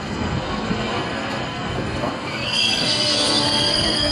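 Taiwan Railways EMU800 electric multiple unit rumbling along the platform as it arrives and brakes. A high-pitched squeal sets in a little past halfway and continues.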